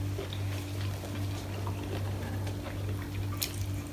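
Two people chewing sushi rolls close to the microphone: faint, scattered wet mouth clicks over a steady low hum.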